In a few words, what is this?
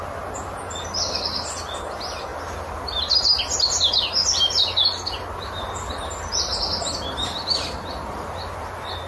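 songbird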